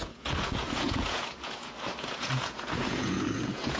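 Packing material rustling and crinkling inside a cardboard box as hands dig through it: a dense run of crackles and clicks, loudest about half a second and a second in.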